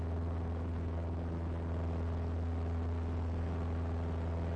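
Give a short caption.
Small propeller plane's engine and propeller droning steadily, heard from inside the cabin.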